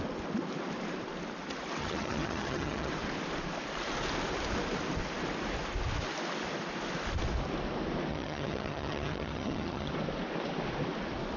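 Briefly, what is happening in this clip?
Sea waves washing steadily against a rocky shore, with wind gusting on the microphone in uneven low rumbles.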